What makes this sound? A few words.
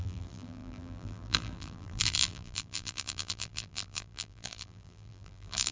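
ratchet wrench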